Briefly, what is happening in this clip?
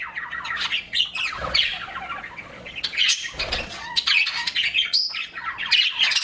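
A group of pet budgerigars chirping and chattering without a break, many calls overlapping.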